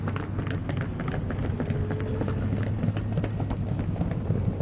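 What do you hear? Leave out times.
Motorcycle riding at road speed heard from a helmet camera: a steady low drone from the bike under rushing wind, with wind crackling and buffeting on the microphone.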